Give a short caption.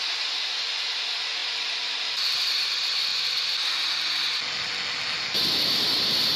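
Angle grinder running a felt buffing wheel against a steel pruner handle, with a steady high motor whine and a rougher rumble in the stretches where the wheel bears on the metal.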